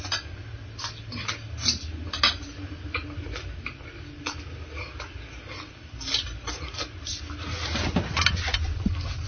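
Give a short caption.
A person chewing raw chili peppers: faint, irregular crunches and clicks, over a low steady hum.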